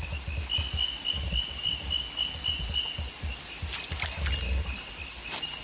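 Rainforest insects calling: a pulsing high trill about four times a second over a steady high-pitched buzz, with a low rumble of wind or handling beneath. A few sharp clicks or splashes come in the last two seconds, as a fish is pulled from the pond on a pole line.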